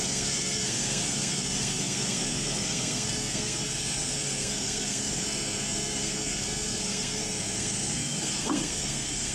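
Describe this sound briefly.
Engine of a large tire-handler forklift running steadily, with a hiss over it.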